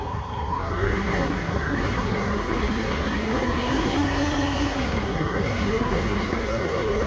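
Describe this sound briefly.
Stand mixer motor running, its flat paddle beating cream cheese and sugar in a steel bowl until the sugar dissolves.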